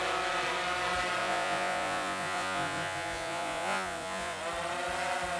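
Quadcopter camera drone's propellers and motors whining steadily as it hovers low and descends to land. The pitch dips briefly about three and a half seconds in, then picks back up.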